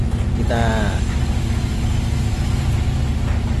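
Steady low hum of a running electric motor in a woodworking shop, unchanging throughout.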